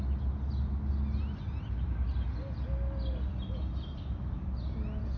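Many small birds chirping in quick calls that rise and fall, with a short low hooting note now and then, over a steady low rumble.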